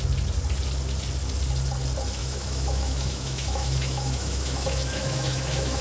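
Shower water running steadily.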